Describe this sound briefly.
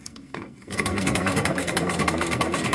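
Singer 31-15 industrial sewing machine, driven by a servo motor, stitching through layered leather.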